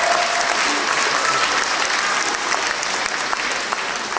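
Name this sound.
applause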